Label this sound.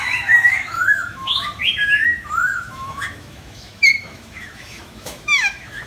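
parrot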